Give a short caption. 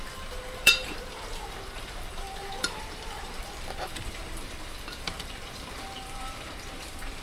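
Crab and brinjal curry in tamarind gravy simmering in the pan, a steady sizzling hiss with a few sharp clicks.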